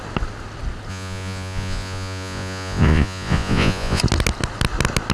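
A released summer flounder splashing back into shallow saltwater: a quick run of sharp splashes from about two and a half to four and a half seconds in. Steady wind and lapping water on the microphone lie under them.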